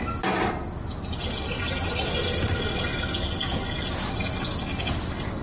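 A door shuts with two knocks. About a second later a steady stream of urine starts splashing into toilet water and runs for about four seconds.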